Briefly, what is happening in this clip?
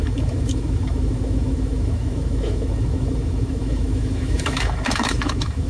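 Steady car-interior rumble with a low hum.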